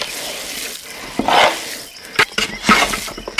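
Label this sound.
pots and pans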